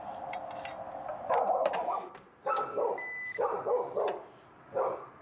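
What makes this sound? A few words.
dog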